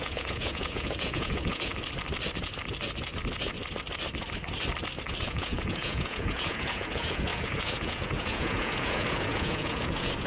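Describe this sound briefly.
Wind rumble and jostling noise on a body-worn action camera's microphone during a run, with uneven knocks from footfalls and camera movement.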